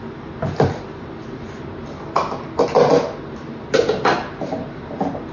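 Kitchenware handled on a counter: scattered short knocks and clinks, loudest about halfway, as a plastic measuring jug and funnel are set down and a glass bottle of liqueur is closed.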